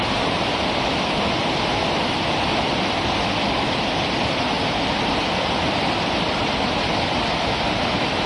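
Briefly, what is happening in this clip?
Whitewater river rapids rushing, a steady unbroken noise of moving water.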